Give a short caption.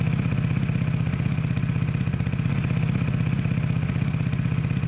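Modern Vespa scooter's single-cylinder engine idling steadily through a freshly fitted K-Race Performance aftermarket slip-on exhaust, an even, rapid pulsing exhaust note.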